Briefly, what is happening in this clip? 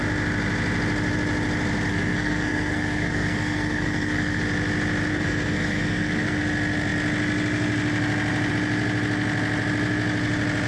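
Caterpillar marine diesel engine running at a steady idle, heard close up in a boat's engine room.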